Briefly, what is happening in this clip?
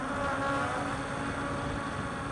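Multirotor drone's motors and propellers whining steadily, several pitches wavering together as the throttle changes.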